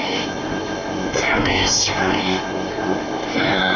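A man whispering, his words indistinct, over a steady background hiss; a sharp hissed sound about two seconds in is the loudest moment.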